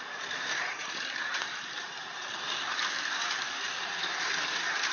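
Toy slot cars running on a plastic track: the steady whir of their small electric motors, with small ticks and rattles from the cars in the track slots.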